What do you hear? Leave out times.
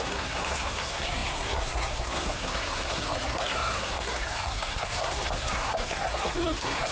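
Shallow river water trickling and gurgling over rocks, with small splashes. The level stays steady.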